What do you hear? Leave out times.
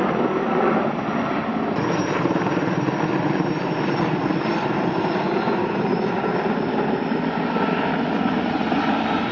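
S-64 Air-Crane heavy-lift firefighting helicopter flying overhead.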